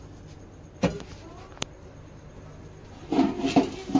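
Handling noises as things are moved in a cluttered room: a knock about a second in and a sharp click a little later, then a short burst of indistinct voices near the end.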